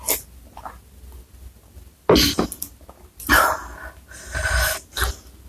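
A woman's short, sharp, loud breath bursts through the mouth and nose: two about a second apart near the middle, then a weaker one. They are her reaction to the burning heat of extra-spicy food.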